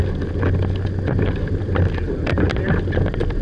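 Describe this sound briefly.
Steady low road and wind noise heard from inside a vehicle driving through a blizzard.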